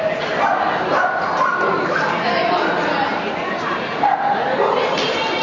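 Dogs barking over a steady hubbub of people's voices in an indoor hall.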